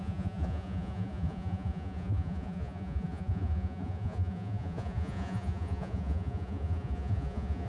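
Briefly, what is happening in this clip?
Steady low rumble of a motorised tricycle riding along a road, heard from inside the cab, with a faint steady hum and a few short knocks from the cab as it goes.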